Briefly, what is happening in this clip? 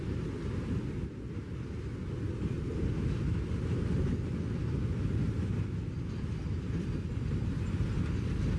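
Empty freight wagons rolling past.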